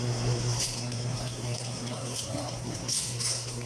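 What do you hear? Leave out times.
Steady low hum of commercial kitchen equipment.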